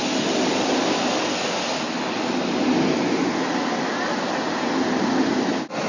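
Spray nozzles on the overhead arm of an automatic touchless motorcycle wash spraying a fine mist of protectant over the bike: a loud, steady rushing hiss, like a tornado coming through.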